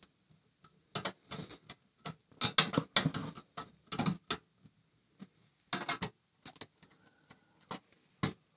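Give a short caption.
Small screws being turned by hand in the sheet-metal chassis of a Tandy 1000 SX computer as its speaker is screwed back onto the rear panel.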